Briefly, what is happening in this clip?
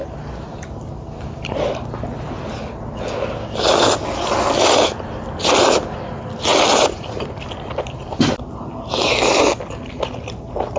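A person slurping ramyeon noodles from a bowl.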